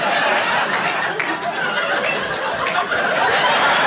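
Comedy club audience laughing, with scattered claps joining in and growing toward the end.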